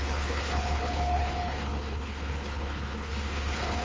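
Tormach PCNC milling machine cutting with a 1 mm end mill: a steady low hum and an even hiss, with a thin high tone that comes in for about a second, starting about a second in, and again near the end.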